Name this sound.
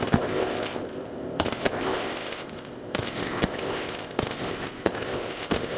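fireworks battery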